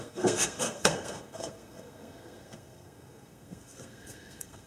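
A marking tool scratching short strokes along a steel rule on the surface of a metal cake pan. There are several quick strokes in the first second and a half, then only a few faint taps.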